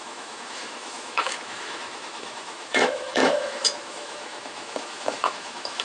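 Rubber mallet tapping a steel valve stem seal tool twice in quick succession, driving a stem seal down onto the valve guide of a VR6 cylinder head; the tool rings briefly after the taps. Fainter clicks of metal parts being handled come before and after.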